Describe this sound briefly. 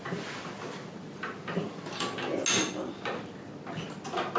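Small clicks and knocks of hands working the metal handles and clamps on the front door of a mini autoclave bubble remover after its cycle.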